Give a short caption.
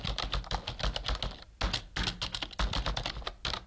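Typing on a computer keyboard: a fast, continuous run of keystrokes with a few short pauses.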